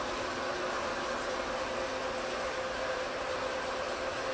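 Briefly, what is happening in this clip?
Milling machine running on a trial run, with a steady gear whine of several fixed pitches.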